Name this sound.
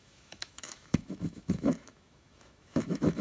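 fabric rubbing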